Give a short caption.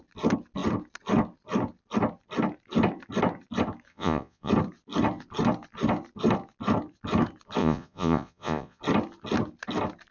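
Ratchet wrench tightening the nut on a sway bar end link.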